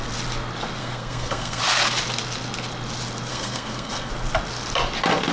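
Dry cornflakes poured from a plastic tub and scattered by hand onto a crepe: a rustling pour about two seconds in, then a few light clicks and taps near the end, over a steady low hum.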